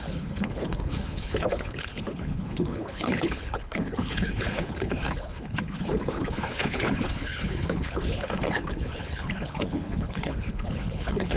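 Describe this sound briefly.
Water slapping and splashing irregularly against the hull of a jetski at sea, over a steady low rumble of wind buffeting the microphone.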